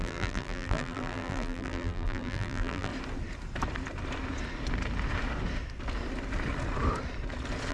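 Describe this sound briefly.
Electric mountain bike riding down a trail: wind rushing over the microphone with tyre noise and scattered rattling clicks from the bike, under a faint steady low hum.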